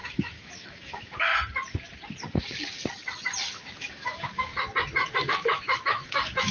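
Chickens clucking: scattered clucks, then a quick run of repeated clucks about five a second, followed near the end by a brief low thump.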